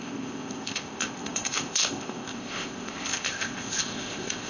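Small plastic clicks and taps as a plastic acrylic paint marker and its cap are handled and fiddled with, with a quick run of louder clicks about one and a half seconds in. A faint steady hum lies underneath.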